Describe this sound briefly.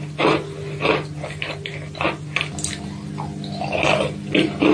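Close-miked mouth sounds of chunks of white chalk being bitten and chewed.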